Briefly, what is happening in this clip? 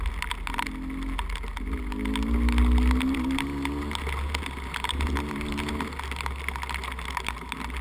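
Two-stroke 300 cc enduro dirt bike engine under way, revving up and falling back again and again through the throttle and gear changes. Low wind rumble on the microphone and frequent sharp ticks run under the engine.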